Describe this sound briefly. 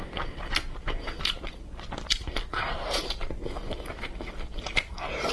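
Close-miked chewing and biting of sauce-dipped pork intestine, a dense run of wet mouth clicks and smacks.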